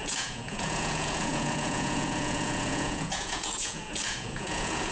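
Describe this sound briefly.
Juki AMS-223C computer-controlled pattern sewing machine stitching a row of bar tacks.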